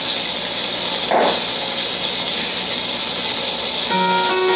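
Steady hiss with a brief knock about a second in; near the end an acoustic guitar starts playing, picking out single notes.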